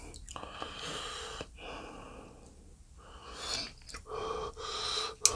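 A person breathing close to the microphone, with a soft knock near the end.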